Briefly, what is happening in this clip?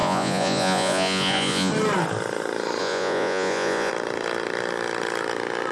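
A radio-controlled aerobatic airplane's engine and propeller, in flight. Its pitch rises and falls over and over as the throttle changes through the manoeuvres.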